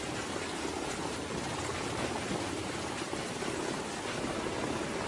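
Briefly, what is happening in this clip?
Black Hawk-family military helicopter hovering: a steady, dense noise from its rotors and turbine engines that holds level throughout.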